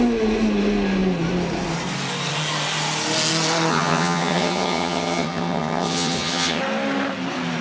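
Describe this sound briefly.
Renault 5 GT Turbo's turbocharged 1.4-litre four-cylinder engine, tuned to about 300 hp, pulling hard round a track: the revs climb and drop again and again through gear changes and corners. Mostly heard from inside the cabin.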